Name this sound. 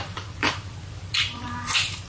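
eating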